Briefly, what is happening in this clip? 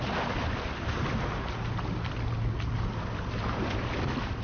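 Sea waves breaking and washing up on the beach.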